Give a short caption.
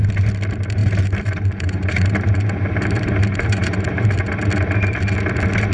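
Steady, loud rumble of a race vehicle running down a paved road, heard from a camera mounted on its nose, with no clear rise or fall in pitch.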